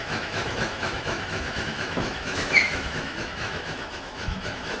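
Steady hiss throughout, with one brief high squeak a little before three seconds in.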